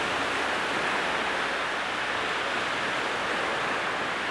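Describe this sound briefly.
Sea waves washing onto a sandy beach: a steady rush of surf, with some wind on the microphone.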